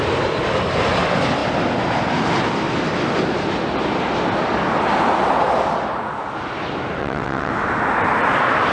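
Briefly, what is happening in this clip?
Boeing 787-9 airliner's two GEnx-1B turbofan engines on landing approach: a loud, steady jet roar that swells and dips as the plane comes in low and passes by.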